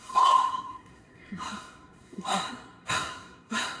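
A woman's short, breathy gasps and half-whispered sounds, about five in four seconds, the first and loudest about half a second in.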